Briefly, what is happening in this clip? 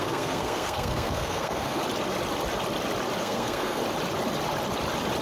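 Shallow river rapids rushing steadily over rocks.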